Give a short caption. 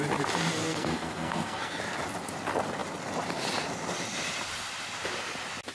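Plastic sled base of a pop-up ice shanty scraping and grinding as it is dragged across lake ice, with a few knocks along the way.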